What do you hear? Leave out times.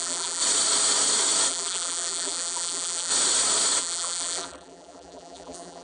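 Electric chain hoist motor running steadily under load as it lifts a heavy jet-engine midframe, with a low hum under a loud whirr.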